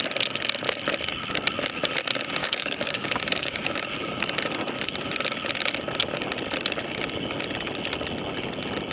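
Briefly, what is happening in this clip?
Mountain bike riding down a dirt singletrack, heard from a camera mounted on the bike: a continuous rush of knobby tyres on dirt and wind on the microphone, with many short rattles and clicks from the bike and the brush.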